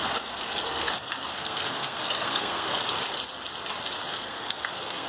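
Fine, light rain falling steadily: an even hiss of many small drops.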